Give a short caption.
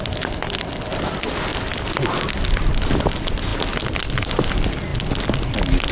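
Wood campfire crackling, with frequent irregular sharp pops.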